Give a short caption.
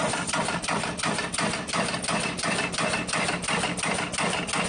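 Fan-guard middle-ring spot welding machine running a weld cycle.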